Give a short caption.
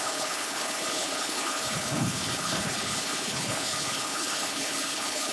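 Sawmill machinery running steadily.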